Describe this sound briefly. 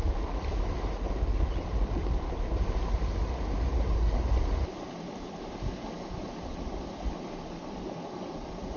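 A stream rushing steadily over a rocky bed.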